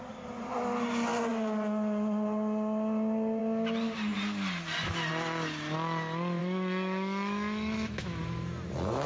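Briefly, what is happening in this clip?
Rally cars' engines at full throttle, revving up through the gears in repeated rising sweeps, each dropping back at a shift. Several cars pass one after another.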